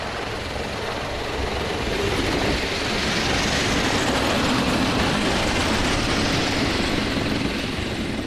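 MTT-154 electric tracked cargo vehicle driving past towing a loaded two-axle trailer: a rushing noise of its drive and rubber tracks on grass that swells to its loudest about four and a half to five and a half seconds in, then eases off.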